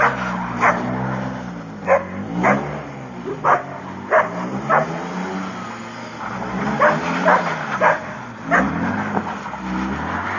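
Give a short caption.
BMW E46 323i's 2.5-litre inline-six revving up and down again and again as the car spins circles on snow with its differential fully locked. A dog barks sharply many times over the engine, the barks being the loudest sounds.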